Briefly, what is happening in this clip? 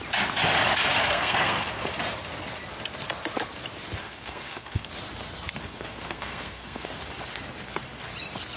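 Donkeys in a straw-bedded pen.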